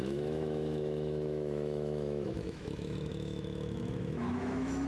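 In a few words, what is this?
race car engine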